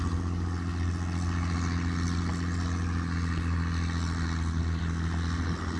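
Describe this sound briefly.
A tractor engine running steadily.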